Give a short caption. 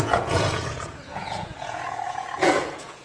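Tiger snarling and growling at close range as a threat display.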